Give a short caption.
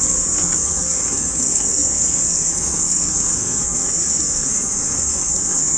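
A dense insect chorus: one steady, high-pitched shrill that never breaks or changes, with a few faint taps beneath it.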